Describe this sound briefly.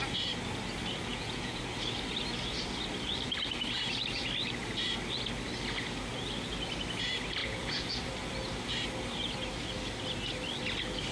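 Small birds chirping and trilling throughout, many short high calls overlapping, over a steady low background of outdoor noise.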